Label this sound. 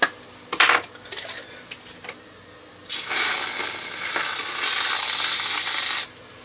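utensil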